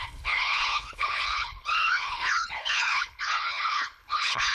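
A puppy crying in a string of loud, high yelps, about one and a half a second, while being held and washed in a bucket of water.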